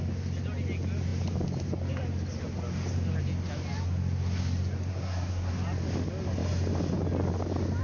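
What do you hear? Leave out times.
Speedboat underway at cruising speed: its engines give a steady low drone, with wind buffeting the microphone and water rushing past the hull.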